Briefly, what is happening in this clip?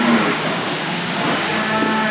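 Heifers mooing.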